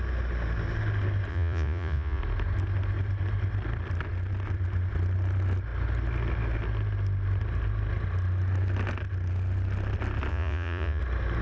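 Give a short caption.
Racing kart's engine heard from an onboard camera, running hard through a lap, its pitch rising and falling as the driver accelerates and lifts.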